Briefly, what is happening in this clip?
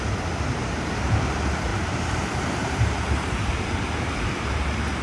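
Steady noise of sea surf and wind, with the wind buffeting the microphone in low rumbling gusts now and then.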